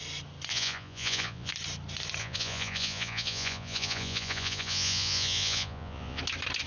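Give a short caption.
Aerosol can of heat-resistant black paint spraying in many short hissing bursts.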